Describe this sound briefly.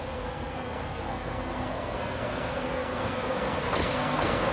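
Class 91 electric locomotive at the head of an InterCity 225 set drawing slowly into the platform, its running noise growing steadily louder as it approaches.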